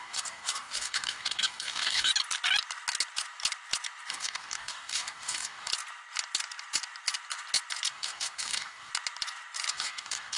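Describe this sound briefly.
Chef's knife cutting butternut squash into fry-sized sticks.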